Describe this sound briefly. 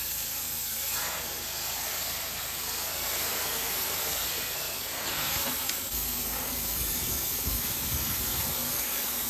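Engine-driven pressure washer running with a rotary surface cleaner spraying on paving slabs: a loud, steady hiss over engine noise.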